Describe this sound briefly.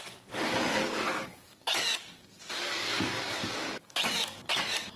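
Pin nailer firing pins into the board panels of a cabinet carcass.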